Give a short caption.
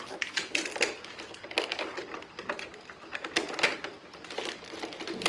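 A rapid, irregular run of clicks and knocks from a Veteran Sherman electric unicycle's telescoping trolley handle, its rods being worked down and pulled back up in their sockets. The handle is sticking and hard to pop up.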